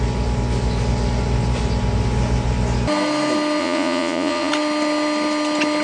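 Hot air gun blowing steadily on a circuit board to melt the solder of an LVDS connector. About halfway through, the low rumble cuts off abruptly and a steady hum with faint higher tones goes on.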